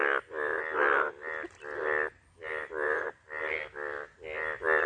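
A chorus of Indian bullfrogs, yellow breeding males, calling: short harsh croaks, about two a second, several frogs overlapping. These are the males' mating calls.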